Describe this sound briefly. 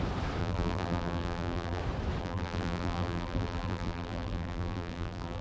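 Small ocean waves washing and splashing over jetty rocks, with wind buffeting the microphone in a steady low rumble.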